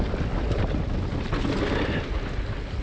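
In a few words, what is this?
wind noise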